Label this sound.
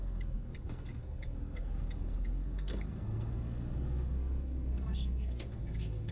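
motorhome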